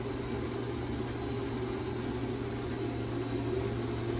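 Combine harvester running steadily while harvesting corn, heard from inside the cab: an even, unchanging low hum of engine and machinery.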